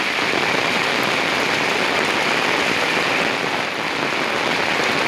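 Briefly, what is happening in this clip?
Heavy rain falling on an umbrella held overhead: a loud, steady, dense patter.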